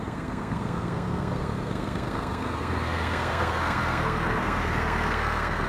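A motor vehicle running close by: a steady low engine hum with road and tyre noise that swells and is loudest a little past the middle.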